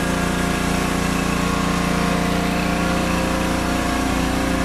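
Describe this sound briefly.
Small pressure washer running steadily under load, with the hiss of water jetting from a 16.5-inch stainless steel surface cleaner's spinning dual-jet bar onto concrete.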